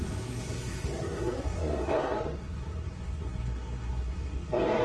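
Sounder commuter train sounding its horn as it approaches: two chord blasts, the first starting about a second in and lasting about a second and a half, the second starting near the end, over the low rumble of the train. A sharp click at the very start.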